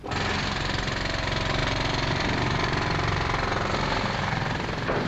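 Pneumatic hammer chipping the old white ceramic tiles off a masonry vault: steady, rapid hammering that starts about a third of a second in. A single sharper knock comes near the end.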